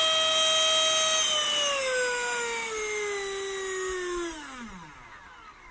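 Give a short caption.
64 mm electric ducted fan of a T-45 Goshawk RC jet model run up on the ground.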